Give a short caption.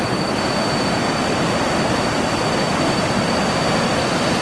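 Water splashing and sloshing around a bamboo raft being towed through a shallow river.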